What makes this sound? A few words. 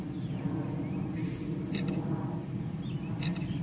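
engine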